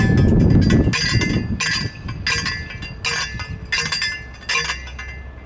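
Red manual post driver slammed down onto a 5-foot steel T-post, about seven ringing metallic clanks less than a second apart, hand-driving the post 18 inches into the ground.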